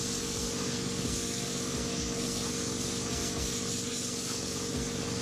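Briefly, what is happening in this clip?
Compressed-air shop equipment running steadily: an unchanging hum under a continuous hiss of air, with a few faint, irregular low thumps.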